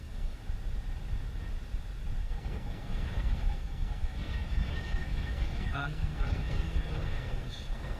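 Wind buffeting the microphone: a steady low rumble, with a faint pitched voice-like sound near the end.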